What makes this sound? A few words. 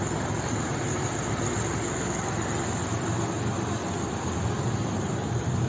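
engine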